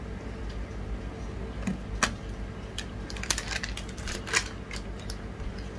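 Plastic sweet wrapper crinkling and tearing as it is opened by hand: soft, scattered crackles and sharp little clicks, a few louder ones in the middle.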